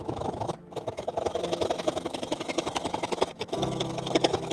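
A blunt hand back saw rasping through plastic cable trunking in a mitre block, in quick back-and-forth strokes with brief breaks about a second in and again past three seconds. A steady low hum joins near the end.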